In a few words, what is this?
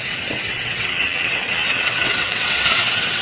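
toy train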